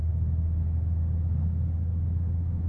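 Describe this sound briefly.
Steady low drone of a vehicle's engine and road noise heard from inside the cabin on a highway.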